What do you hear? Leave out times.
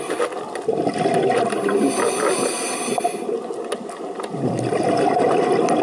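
A scuba diver breathing through a regulator underwater: short hissing inhalations alternate with longer gurgling rushes of exhaled bubbles, about five breaths in a slow, regular rhythm.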